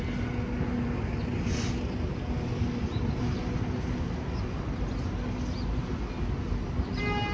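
Steady Manhattan street traffic rumble with a low engine hum, and a single car horn honk lasting a little over a second near the end.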